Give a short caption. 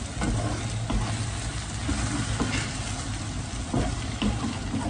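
Shrimp and vegetables in curry sauce sizzling in a non-stick frying pan, stirred with a wooden spatula that scrapes and taps against the pan.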